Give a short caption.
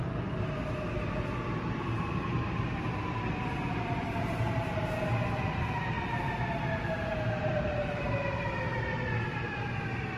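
Seoul Subway Line 8 electric train arriving at a station and braking to a stop, over a low rumble. Its traction motors whine in several parallel tones that fall steadily in pitch as it slows.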